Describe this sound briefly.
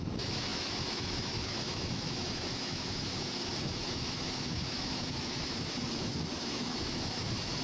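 Passenger train heard from an open window: wheels rumbling on the track.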